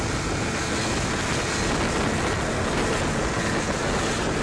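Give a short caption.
Loud wind rushing over the microphone of a moving moped, with the scooter's engine running underneath.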